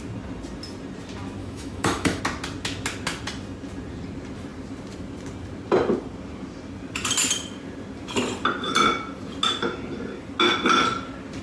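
Kitchen dishes and metal utensils clinking and clattering as they are handled: a quick run of small clicks about one and a half seconds in, a single knock, then several ringing clinks in the second half.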